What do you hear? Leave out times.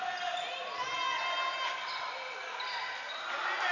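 Basketball bounced on a hardwood gym floor during play, with overlapping voices of players and spectators in the large gymnasium.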